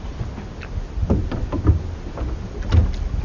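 Small rowboat being rowed: irregular thumps and knocks from the oars working in their oarlocks, roughly one a second.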